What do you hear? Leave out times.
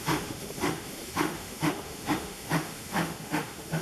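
Steam locomotive GWR 813, a 0-6-0 saddle tank, pulling away with a train.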